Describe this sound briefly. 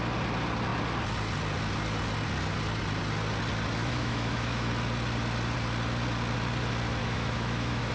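Ford 1710 tractor's three-cylinder diesel engine running steadily under load while it pulls a grooming mower through grass.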